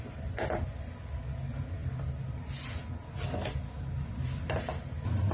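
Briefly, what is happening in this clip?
Wooden rolling pin rolling out flatbread dough on a wooden board, a soft rubbing with scattered sharp knocks of the pin against the board, over a steady low hum.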